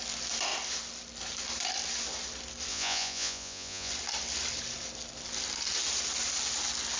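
Kitchen shears cutting through a raw chicken's backbone and ribs: crunching snips of bone and cartilage roughly every second, with denser crackling near the end.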